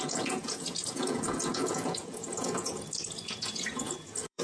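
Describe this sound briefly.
Tap water running into a stainless steel sink, splashing unevenly over hands and small fish as they are rinsed under the stream.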